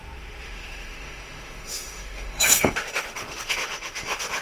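A hand tool scraping rapidly against the top of a lead-acid truck battery, about five or six short strokes a second, after a single loud knock a little past halfway in.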